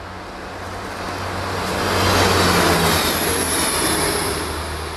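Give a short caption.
Yellow diesel railcar passing by.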